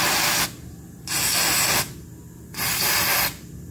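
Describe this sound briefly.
Aerosol contact cleaner sprayed through its straw nozzle onto a small metal reel gear in four short bursts of hiss, flushing old grease off the gear.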